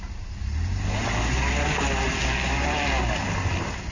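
Small Suzuki pickup's engine pulling under load through deep mud. It gets louder about a second in with a revving rise and fall in pitch, and eases off near the end.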